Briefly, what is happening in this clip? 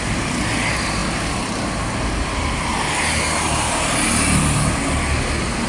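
Steady city traffic noise: a low rumble of car and motorbike engines and tyres on the road.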